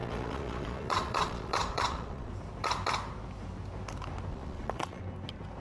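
Sharp cracks of airsoft gunfire in an exchange of fire, mostly in pairs about a quarter second apart, three pairs in all, then one louder single crack near the end, over a steady low hum.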